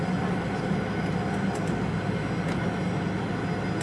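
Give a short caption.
Inside the cabin of a Fokker 70, its rear-mounted Rolls-Royce Tay turbofans running steadily as the jet rolls on the runway: a steady hum with a thin, constant whine above it.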